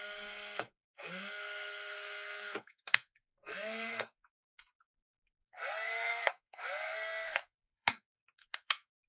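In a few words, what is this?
cordless drill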